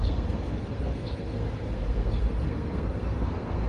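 Steady outdoor background of low rumble and hiss, with a short high chirp repeating about once a second.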